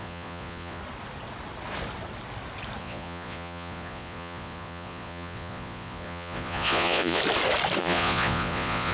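A hooked fish thrashing and splashing at the water's surface for about two seconds, starting some six and a half seconds in, then dying down. Before it there is only the faint flow of the canal.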